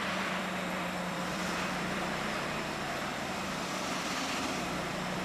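Honda Jazz hatchback with its engine running at low speed as it moves off: a steady hum under an even hiss.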